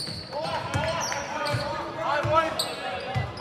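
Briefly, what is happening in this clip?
Basketball being played on a hardwood court in a large gym: the ball bouncing, shoes squeaking sharply on the floor, and players and spectators calling out, all echoing in the hall.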